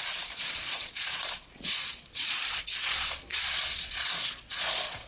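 Short straw hand broom sweeping dry dung and straw across hard dirt ground: rapid scratchy swishing strokes, about two a second.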